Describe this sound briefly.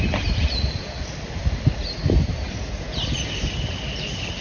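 Birds chirping and calling over a low rumbling background.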